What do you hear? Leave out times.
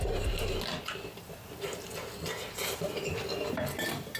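Close-miked eating.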